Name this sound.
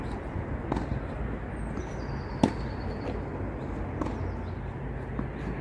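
tennis ball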